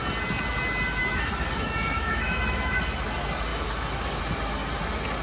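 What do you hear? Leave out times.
Steady low outdoor rumble.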